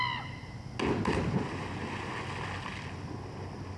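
A brief high-pitched shout, then two splashes close together about a second in as two children hit the lake water, with spray pattering down for a couple of seconds after.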